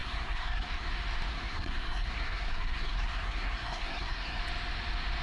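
Steady background hiss with a faint low hum and no distinct sounds: the recording's room and microphone noise.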